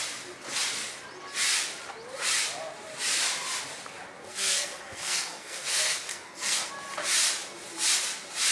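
Hand broom sweeping a concrete floor: a run of short swishing strokes, about one a second at first and coming quicker in the second half.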